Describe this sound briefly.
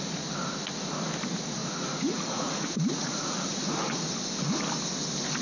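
Steady high-pitched drone of insects.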